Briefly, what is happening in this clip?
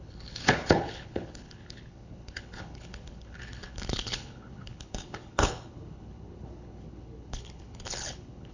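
Chef's knife cutting a shallot on a plastic cutting board, with the papery shallot skin crackling as it is peeled off by hand.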